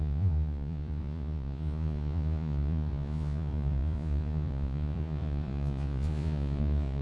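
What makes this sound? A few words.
car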